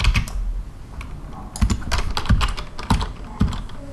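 Computer keyboard keys pressed in short, irregular clusters of clicks, as shortcut keys are tapped while working in 3D software.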